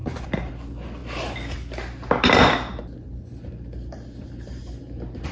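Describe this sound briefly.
Cardboard box, foam packing and wooden side-table parts being handled on a hardwood floor during unboxing and assembly: scattered taps, knocks and rustles.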